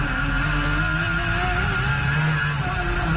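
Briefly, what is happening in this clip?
Suzuki GSX-R1000 K8 1000 cc inline-four motorcycle engine in a Fićo race car, heard from inside the cabin at racing speed.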